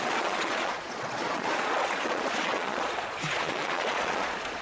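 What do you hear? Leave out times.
Sea waves surging and washing.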